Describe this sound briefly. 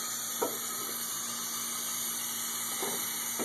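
Pneumatic impact wrench tightening the brake caliper bracket bolts: a long steady hiss of air with scattered clicks.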